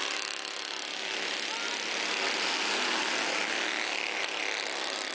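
Bandolero race cars' small V-twin engines running together as the pack comes by on the track, pitch rising and falling a little as drivers work the throttle.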